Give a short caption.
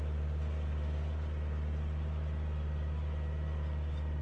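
Kioti DK40se compact tractor's diesel engine running steadily under work, a constant low hum with a faint steady whine above it.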